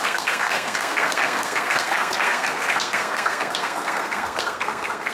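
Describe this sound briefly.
Audience applauding.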